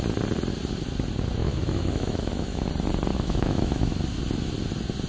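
Steady low, crackling rumble of the Atlas V rocket's RD-180 first-stage engine in powered flight.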